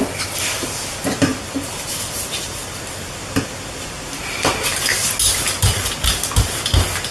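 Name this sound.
brayer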